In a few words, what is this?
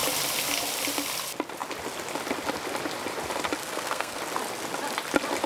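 rain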